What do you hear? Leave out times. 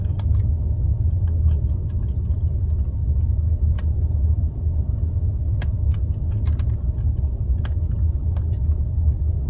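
Steady low rumble of a car cabin, with scattered sharp ticks from an African grey parrot's beak working an almond held in its foot.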